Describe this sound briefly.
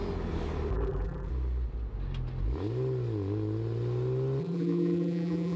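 A 2001 Porsche 986 Boxster S's flat-six, heard right at its JanSpeed rear-box exhaust tip while driving.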